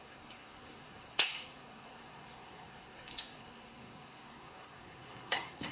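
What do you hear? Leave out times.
Small hard plastic toy parts clicking as a Playmobil wheel's rubber tyre, plastic rim and hubcap are fitted together.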